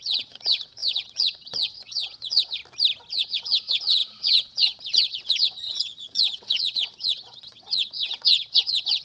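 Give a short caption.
Young birds peeping.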